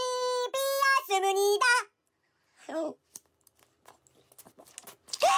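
A high sung voice holds a few bright notes that step up and down for about two seconds, then stops. Next comes near quiet with a brief falling vocal sound and faint scattered clicks as a frozen ice pop is bitten and chewed. A loud shout breaks out just before the end.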